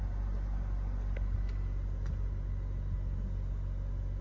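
1997 Mitsubishi Carisma GLi's petrol engine idling steadily, with a few faint clicks in the middle.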